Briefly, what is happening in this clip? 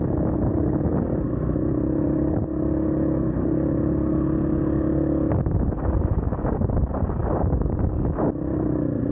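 SWM RS500R's single-cylinder four-stroke engine running under way off-road, its pitch rising and falling several times with throttle and gear changes.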